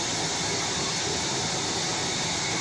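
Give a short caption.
A large vertical band saw cutting a teak log as it is fed past the blade. It makes a loud, steady hiss that never breaks.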